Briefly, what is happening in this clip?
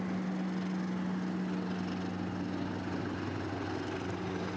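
A train running close by with a steady engine hum.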